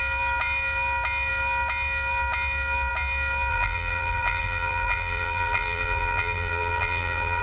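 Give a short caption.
Railway level-crossing bell ringing steadily in a fast, even rhythm while the crossing gates are down.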